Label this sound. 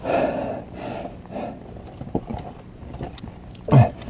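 breathing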